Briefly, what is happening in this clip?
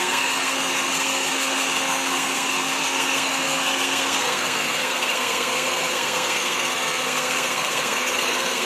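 Sayona countertop juicer-blender motor running steadily, whipping egg, lemon juice and oil into mayonnaise.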